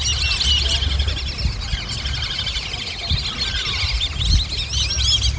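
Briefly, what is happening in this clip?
A dense, continuous chorus of many birds chirping and calling together, with a low, uneven rumble underneath.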